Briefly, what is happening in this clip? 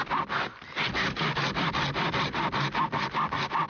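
Hand saw cutting back and forth through a dry, barkless dead log in quick, even strokes, broken by three short pauses.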